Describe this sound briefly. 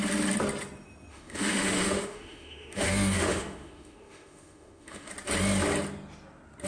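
Industrial flat-bed sewing machine stitching in stop-start runs.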